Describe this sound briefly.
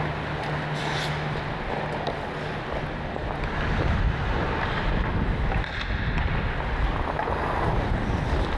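Hockey skates scraping and carving on rink ice, mixed with wind rushing over the microphone of a camera worn by a skating player, over a steady low hum.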